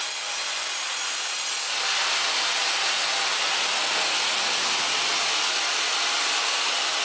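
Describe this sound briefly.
A band sawmill's blade running and sawing lengthwise through a log, a steady rasping whine of blade in wood.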